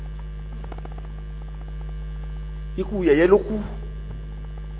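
Steady low electrical mains hum, with a short burst of voice about three seconds in.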